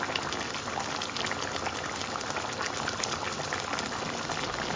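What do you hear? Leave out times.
Chicken and bottle gourd curry bubbling steadily in a nonstick pan, a constant fine crackle of bursting bubbles in its liquid, with one sharper pop late on.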